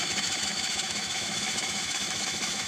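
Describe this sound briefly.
Homemade wooden-framed bandsaw running steadily, its blade cutting a curve through a wooden board.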